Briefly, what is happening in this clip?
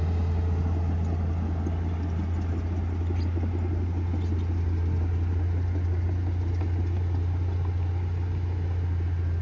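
Diesel engine of heavy earthmoving machinery running steadily, a deep low drone that dips briefly a couple of times.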